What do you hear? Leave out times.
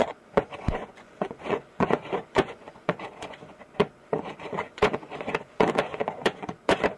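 Spark plug grounded on the engine snapping with sparks from a 12-volt ATV CDI ignition: a fast, irregular series of sharp clicks with short buzzy crackles between them, a sign that the new CDI ignition is firing.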